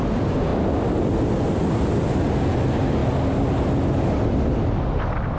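Rushing airflow of a tandem paraglider in flight buffeting the action camera's microphone: a loud, steady wind roar.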